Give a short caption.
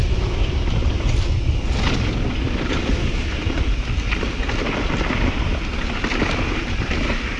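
Wind buffeting the microphone while a mountain bike runs down a dirt singletrack, with tyre noise and the bike rattling over the ground.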